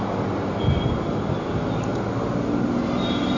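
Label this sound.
vehicle horn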